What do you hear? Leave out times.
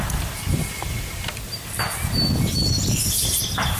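Low, uneven rumble of wind and handling on the camera microphone, with scattered clicks and rustles from fingers turning a small stone point.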